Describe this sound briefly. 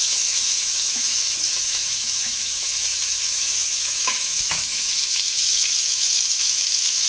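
Onions sizzling steadily as they fry in hot oil with whole spices.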